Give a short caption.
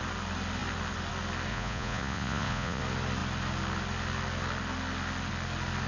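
Piston engine and propeller of a single-engine light aircraft running steadily at idle on the ground while it prepares for take-off.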